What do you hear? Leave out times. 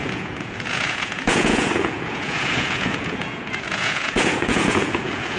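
Fireworks display.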